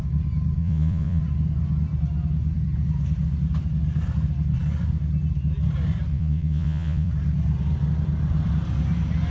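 Off-road buggy's engine running under load as it drives up a dirt hill: a loud, steady, low drone.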